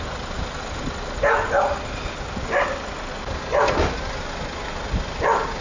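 A dog barking in a string of short barks about a second apart, over a low steady rumble.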